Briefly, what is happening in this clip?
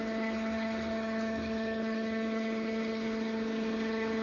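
Hydraulic power unit of a scrap-car baling press running: its electric motor and pump give a steady, even hum.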